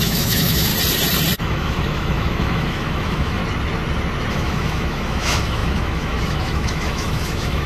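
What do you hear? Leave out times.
A jet of water from a hose spraying onto a freshly dug peanut plant, rinsing mud off the pods and roots.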